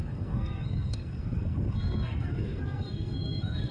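Referee's whistle at a soccer match: a short blast about a second in, then a long steady blast of nearly two seconds from about halfway through. Wind rumbles on the microphone and spectators' voices carry underneath.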